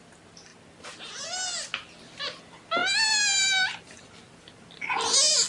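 A cat meowing four times, the loudest a long, rising then held meow about two and a half seconds in.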